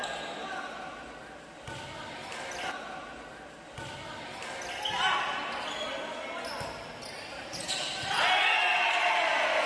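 A volleyball rally in a large, echoing gym: the ball is hit several sharp times as it is passed, set and spiked, while players and spectators shout. The shouting swells louder near the end.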